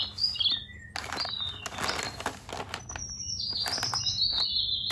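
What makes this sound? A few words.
snack packet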